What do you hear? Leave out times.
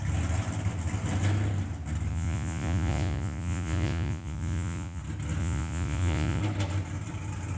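1965 Mustang GT350R tribute race car's V8 engine on a cold start.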